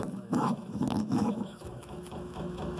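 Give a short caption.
Handling noise as the phone is moved and covered.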